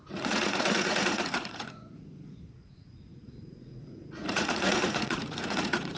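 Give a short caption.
Domestic sewing machine stitching in three short bursts, its needle mechanism clattering rapidly.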